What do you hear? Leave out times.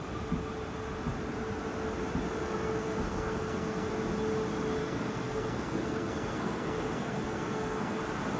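A train running through the station.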